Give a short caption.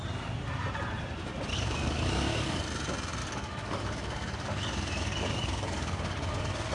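Steady low rumble of street traffic with vehicle engines running.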